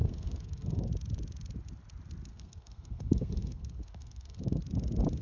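Irregular gusting rumble of wind buffeting a phone's microphone, mixed with rubbing and handling noise as the phone is moved about.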